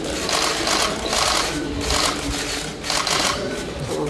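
Press cameras' shutters clicking in rapid bursts, about four bursts in four seconds.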